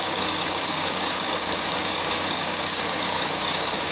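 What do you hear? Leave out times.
A ferry's engine running steadily under a continuous high drone of cicadas.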